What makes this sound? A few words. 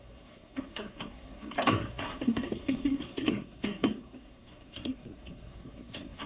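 screwdriver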